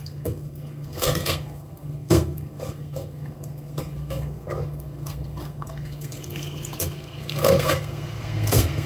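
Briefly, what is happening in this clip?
Kitchen knife chopping the heads off pandora fish on a wooden cutting board.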